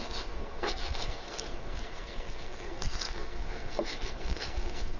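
Kitchen knife cutting into a raw rabbit carcass on a wooden board: irregular soft clicks and scrapes, the sharpest about a second in and again near the four-second mark.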